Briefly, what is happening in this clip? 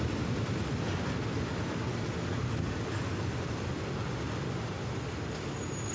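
Passenger train rumbling, heard from aboard as it slows into a halt.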